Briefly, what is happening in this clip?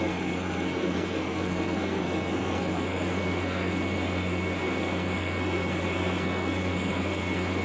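Steady drone of flight-line machinery at a parked cargo aircraft: a low hum with a thin high whine.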